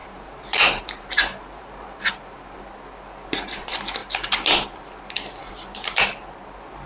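Hands handling the small cardboard box and insert tray of an e-cigarette kit: scattered short clicks, taps and rustles as the pen is worked out of the tray.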